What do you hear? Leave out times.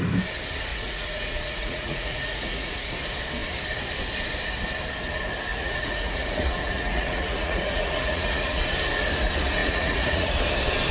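Steam tank locomotive and its train rolling slowly into the station: a steady running rumble with a thin, faint squeal held on one pitch, growing louder as the engine draws alongside.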